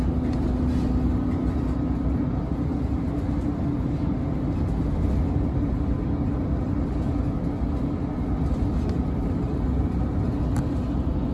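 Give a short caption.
City bus engine and drivetrain running, heard from inside the passenger cabin.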